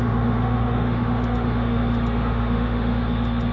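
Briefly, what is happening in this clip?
Diesel engine of a large articulated four-wheel-drive farm tractor running at a steady speed as the tractor drives slowly across the yard.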